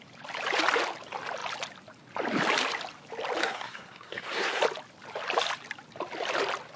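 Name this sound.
water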